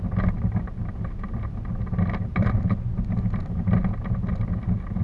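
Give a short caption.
Wind rumbling on the microphone of a camera in motion.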